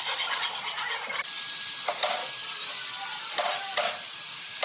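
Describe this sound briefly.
A steady hiss.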